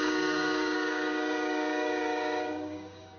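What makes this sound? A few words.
train horn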